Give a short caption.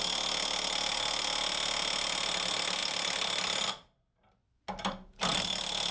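Milwaukee M18 2763 half-inch cordless impact wrench hammering steadily on a 1-inch bolt torqued to about 1,000 ft-lbs, failing to break it loose.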